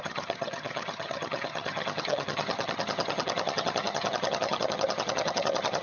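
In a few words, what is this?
model engine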